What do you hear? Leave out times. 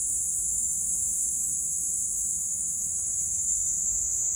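Kaempfer cicada (Platypleura kaempferi) singing: a continuous, steady, high-pitched buzz without breaks.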